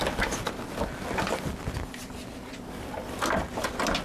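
Scattered light knocks and clicks, with two louder knocks about three and a half and four seconds in, over a faint steady hum.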